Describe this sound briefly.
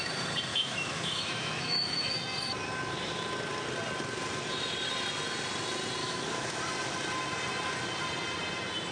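Dense motorbike and car street traffic running steadily, with many short horn toots sounding again and again throughout.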